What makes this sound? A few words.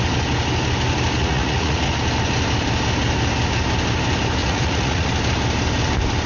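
fire engine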